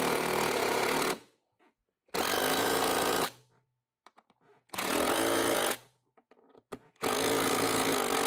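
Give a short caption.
DeWalt 20V MAX DCF787 cordless impact driver hammering screws into the plastic seat shell to fasten an armrest. It runs in a series of separate bursts.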